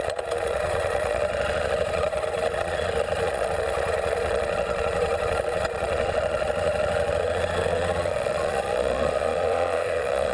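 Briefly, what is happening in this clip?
Yamaha Super Ténéré adventure motorcycle riding on a gravel road.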